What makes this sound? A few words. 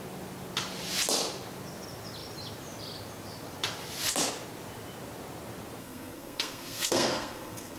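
arrow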